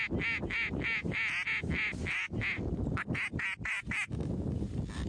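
A rapid series of loud mallard hen quacks, about a dozen in quick succession with a short gap near the middle, stopping about four seconds in, over a low steady rumble.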